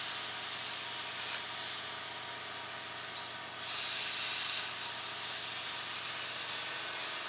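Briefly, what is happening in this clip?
CNC plasma torch cutting steel plate: a steady loud hiss from the arc and its air jet.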